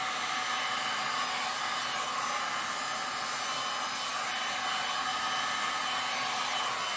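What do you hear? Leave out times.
Electric heat gun blowing hot air steadily over wet epoxy resin, a continuous rushing blow with a motor whine.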